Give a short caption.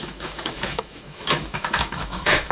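A house door being unlocked and opened, with scattered clicks, knocks and rustling from handling.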